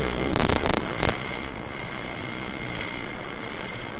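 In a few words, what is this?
wind noise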